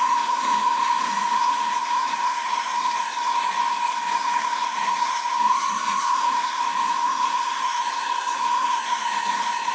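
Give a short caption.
Straight grinder spinning an A-0004 Little Papa grinding file against the edge of a stainless steel plate: a loud, steady whine over a grinding hiss, wavering briefly in pitch a few times.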